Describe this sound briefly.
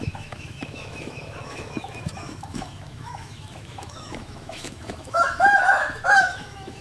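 A chicken calling.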